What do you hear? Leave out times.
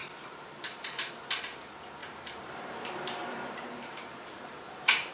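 Clicks and light knocks of the clay extruder's plastic pipe and fittings being handled as the ram is fitted onto the clay barrel.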